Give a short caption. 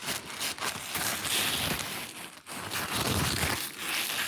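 Squash leaves rustling and crinkling as a hand pushes through the vines, the leaves brushing close against the phone's microphone.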